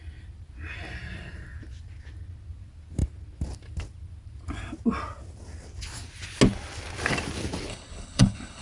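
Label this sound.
tool strikes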